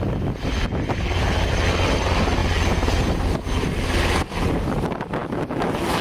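Aircraft engine noise, a loud steady rush with deep rumble, mixed with wind buffeting the microphone.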